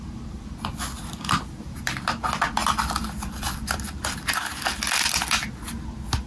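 Velcro-joined plastic toy vegetable halves handled and pressed together: scratchy velcro rasps, loudest about two-thirds of the way in, among light plastic clicks and taps.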